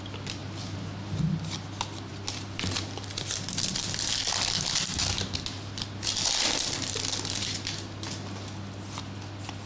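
Foil wrapper of a Donruss Elite trading card pack being torn open and crinkled, in two stretches of crackling about two and a half and five and a half seconds in.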